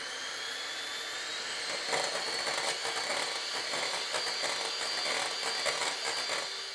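Electric hand mixer whipping egg whites in a stainless steel bowl at medium speed. Its motor whine rises and settles to a steady high pitch in the first second, and from about two seconds in the beaters rattle against the bowl. The whites, with a few drops of lemon juice in them, are being beaten toward soft peaks.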